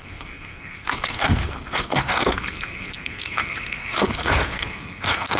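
Water splashing and sloshing in four short bouts, each about half a second long, with a faint steady high whine underneath.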